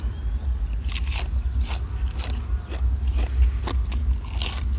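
Close-mic crunchy chewing and biting of raw cabbage with spicy apple-snail salad: about a dozen irregular crunches, roughly two a second, over a steady low rumble.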